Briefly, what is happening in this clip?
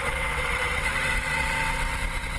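Sport bike's engine running hard on track, its pitch dropping several times as the rider slows for corners and climbing again as the throttle opens, over steady wind rush on a camera mounted low on the fairing.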